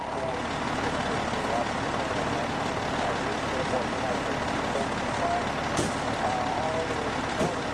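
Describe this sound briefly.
An ambulance engine idling steadily.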